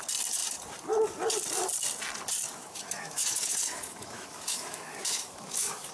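A dog gives three short whines or yelps about a second in, among repeated crunching and scuffling of feet and paws in snow as it tussles with its handler.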